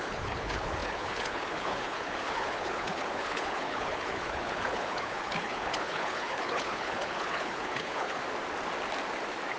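Shallow, stony river running over rocks: a steady rush of water, with a few faint clicks.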